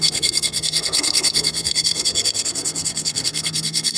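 A penny scraped rapidly back and forth along the rusty blued-steel magazine tube of a Marlin Model 60 .22 rifle, an even scratchy rubbing at about eight strokes a second, lifting the rust off the finish.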